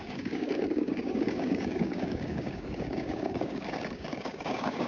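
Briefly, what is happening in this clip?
Snowboard sliding down a packed-snow road: a steady rushing hiss with uneven low swells of wind buffeting the microphone.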